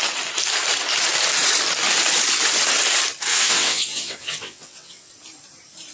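Hands rustling and crackling in dry leaf litter while working the sticks and cord of a ground snare; the rustling stops about three and a half seconds in.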